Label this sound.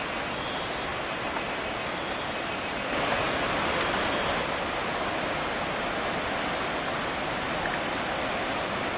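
stream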